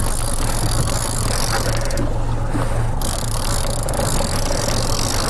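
Boat's outboard motor running steadily at low speed, with wind and water rushing past, while a fishing reel is wound in on a hooked dolphinfish.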